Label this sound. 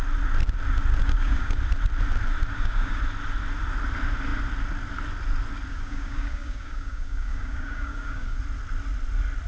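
snowboard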